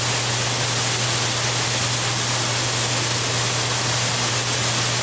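Steady static hiss with an even low hum underneath, unchanging throughout: the noise floor of the nest camera's microphone feed.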